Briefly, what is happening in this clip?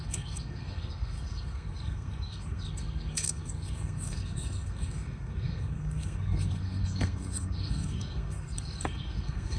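Small birds chirping in short, scattered calls over a steady low rumble.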